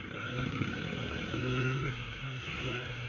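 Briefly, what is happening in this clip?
Motocross dirt bike engine revving up and dropping back again and again as the bike is ridden hard around the track, heard from the rider's helmet camera.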